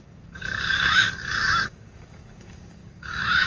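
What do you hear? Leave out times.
Green pigeon (punai) calls: short notes, mostly in pairs.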